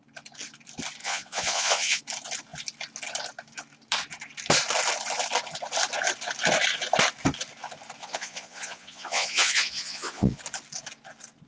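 Plastic shrink-wrap being torn and crinkled off a trading card box, an irregular crackling rustle broken by a few sharp clicks.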